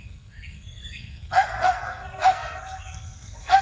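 A dog barking, four short sharp barks starting about one and a half seconds in, with faint birdsong before them.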